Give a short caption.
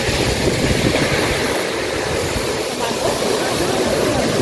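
Choppy sea water washing and splashing, with wind rumbling on the microphone.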